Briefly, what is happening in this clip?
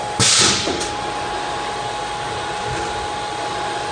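HH Roberts TW40 CNC vertical machining center running with a steady hiss and a faint steady tone.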